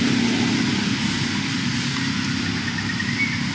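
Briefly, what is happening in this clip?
Low, steady hum of a motor vehicle engine that slowly fades away.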